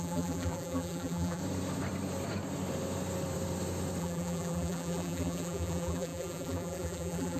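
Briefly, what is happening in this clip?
Huina 1594 RC excavator running, with a steady whine over a low hum from its electric motors as it works the boom and bucket, and a few sharp clicks.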